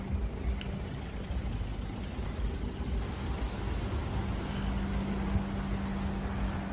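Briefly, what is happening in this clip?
Road traffic: car engines running and passing.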